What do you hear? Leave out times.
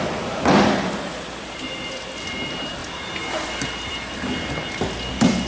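A long kitchen knife slicing and scraping through a skinned mahi mahi fillet on a plastic cutting board.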